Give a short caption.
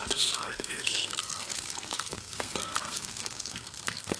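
Close-miked chewing of crusty baguette, with crunches and crackles, over the sizzle of a steak on a hot stone grill.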